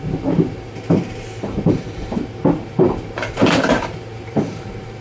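Handling noise at a workbench: a string of light knocks and clicks as a glued 3D-printed plastic part and its clamp are set in place, with a short scraping rustle against a cardboard box just before three and a half seconds in.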